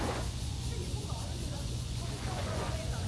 Cicadas cry, Tide
Zoom H2n MS+XY